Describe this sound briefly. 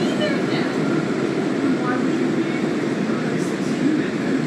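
Interior running noise of a WMATA Kawasaki 7000-series metro car under way between stations.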